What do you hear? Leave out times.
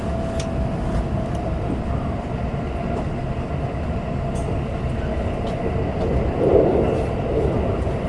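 A Kintetsu electric train running, heard from inside the carriage.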